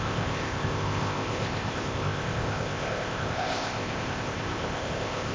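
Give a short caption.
Steady, loud roar of a glassblowing hot shop's gas burners and ventilation, unbroken throughout.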